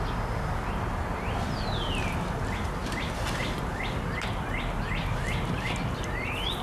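A songbird singing: one falling whistled note, then a run of short rising notes about three a second, ending in two longer rising sweeps, over steady outdoor background noise. A single sharp click about halfway through.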